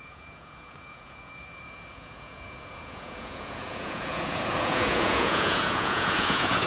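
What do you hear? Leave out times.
Electric locomotive hauling a long train of passenger coaches past on the near track.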